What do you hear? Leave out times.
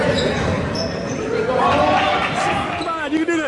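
Basketball bouncing on a hardwood gym floor, with players' and spectators' voices calling out and echoing in a large gym.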